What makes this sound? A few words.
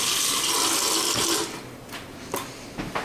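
faucet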